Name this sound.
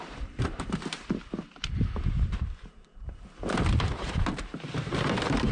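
snow crunching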